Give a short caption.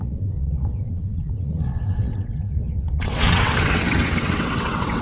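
Steady chorus of crickets chirping, with low rustling and a few sharp knocks as hands work at the base of a plastic stock tank.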